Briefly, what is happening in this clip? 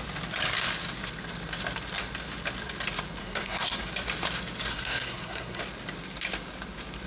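Aluminium foil being pulled open and crumpled by hand, giving irregular sharp crinkles and crackles, over a steady low hum.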